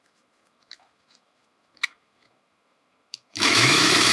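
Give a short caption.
Ozito rotary tool driving a 3D-printed mini table saw.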